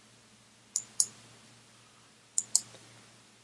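Computer mouse button clicks: two quick pairs of sharp clicks, the first about half a second in and the second about a second and a half later, as options are picked in a filter list.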